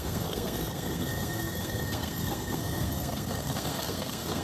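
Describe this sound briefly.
Helicopter rotor and engine noise heard from on board, loud and steady throughout, with a thin high whine held at one pitch.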